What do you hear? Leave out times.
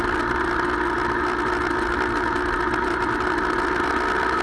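Motorcycle engine running under way, heard from on board the bike.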